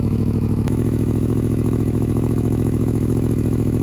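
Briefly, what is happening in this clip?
2016 Yamaha R1M's inline-four motorcycle engine heard close at the exhaust.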